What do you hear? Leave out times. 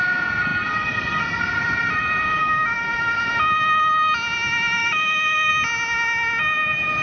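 Several German fire-engine two-tone sirens (Martinshorn) sounding at once, out of step with one another at different pitches, as a convoy of fire trucks drives past with their engines running underneath.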